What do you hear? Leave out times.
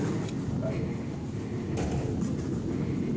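Snow shovel scraping and scooping through snow over a steady low background noise.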